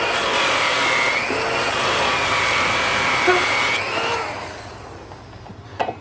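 Handheld power grinder working metal, its whine dipping and rising as it bears on and eases off the piece. It stops about four seconds in. Two short knocks follow near the end.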